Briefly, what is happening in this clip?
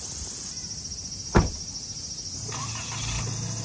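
Insects droning steadily in a high pitch.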